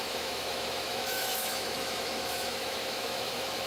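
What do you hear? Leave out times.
Table saw running steadily while short wooden cabinet-door frame parts are pushed over the blade on a small crosscut sled, cutting tenons on their ends.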